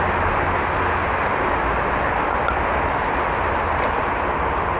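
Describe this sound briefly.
Steady wind and tyre rolling noise on a bike-mounted camera's microphone while riding a bicycle over wet brick pavers.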